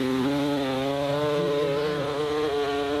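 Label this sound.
dirt bike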